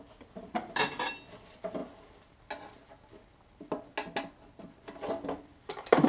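Metal tools and parts clinking and knocking as they are handled and set down on a workbench, with one brief metallic ring about half a second in and a louder knock near the end.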